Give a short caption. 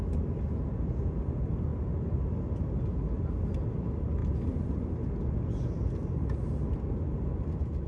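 Cabin noise inside an Airbus A319-100 airliner: a steady low rumble of engines and air, with a faint steady high tone and a few light ticks.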